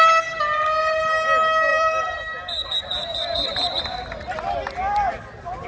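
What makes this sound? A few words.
air horn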